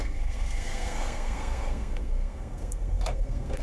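Road traffic noise: a steady low rumble with a broad swell of hiss about a second in, like a vehicle going past.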